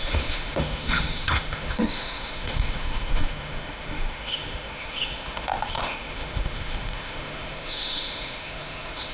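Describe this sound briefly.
Clear plastic dessert cups being handled, with scattered light clicks and taps of thin plastic.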